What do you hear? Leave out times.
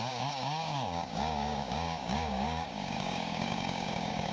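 Stihl MS 381 two-stroke chainsaw running at full throttle while cutting through a felled waru log.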